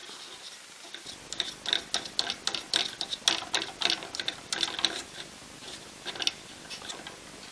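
Small standoffs being fitted by hand onto a carbon-fibre drone frame: a quick, irregular run of clicks and taps that starts about a second in and thins out near the end.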